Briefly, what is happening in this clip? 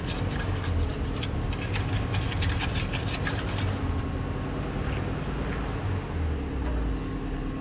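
Steady low mechanical rumble with a faint hum.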